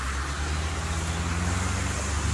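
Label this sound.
vehicle engine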